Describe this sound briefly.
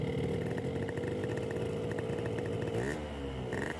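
Hot two-stroke motorcycle engine running through an aftermarket Boban C33 exhaust.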